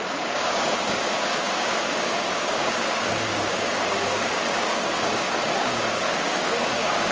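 Shallow rocky stream running fast over stones and riffles: a steady rush of water.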